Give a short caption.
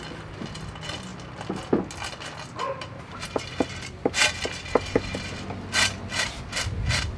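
Food preparation by hand.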